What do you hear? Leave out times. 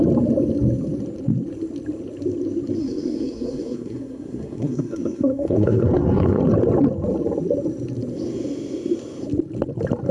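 Scuba diver's exhaled bubbles from a regulator, recorded underwater.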